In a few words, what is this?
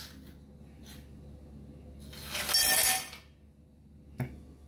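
ice cubes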